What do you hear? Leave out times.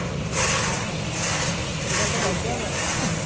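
Gas-fired rotating drum roaster running: a steady low rumble from the burner flame and drum drive.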